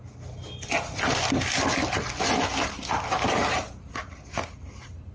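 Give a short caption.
Crumpled brown packing paper rustling and crinkling inside a cardboard box as a hand digs through it.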